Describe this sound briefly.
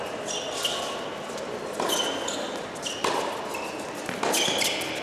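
Tennis doubles rally on an indoor hard court: a ball struck back and forth by rackets.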